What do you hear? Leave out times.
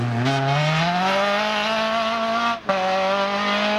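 Renault 11 rally car's engine: the revs fall as it slows.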